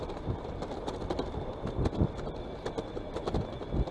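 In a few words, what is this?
e-bike ride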